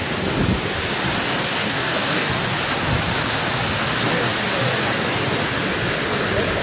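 Steady rushing of the Monachil river flowing through the rocky gorge below the bridge.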